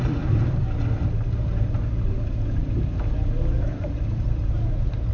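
A small boat's engine running at low, steady speed, heard from inside its pilothouse cabin as a steady low hum while the boat idles through a marina.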